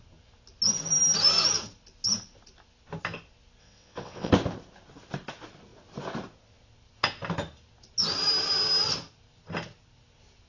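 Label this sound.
cordless drill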